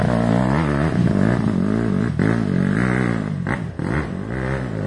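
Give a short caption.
Dirt bike engine revving hard with a full FMF exhaust and an Athena big-bore cylinder, its pitch rising and falling over and over under load on a climb.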